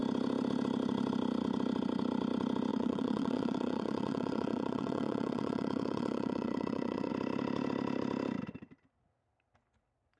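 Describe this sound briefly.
Stihl MS 260 Pro chainsaw with an opened-up muffler and carbide 33RD chain running at steady high revs, the sound of a timed cut.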